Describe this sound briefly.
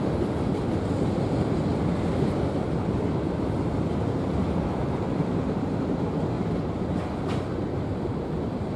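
Freight cars of a Norfolk Southern manifest train, mostly covered hoppers, rolling past close by: a steady rumble of steel wheels on the rails, with a few brief high clicks from the wheels and rail joints.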